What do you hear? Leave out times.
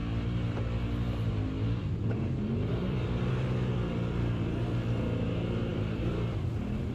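ATV engine revving up and down as the quad churns through deep mud and water, its pitch rising and falling several times under load.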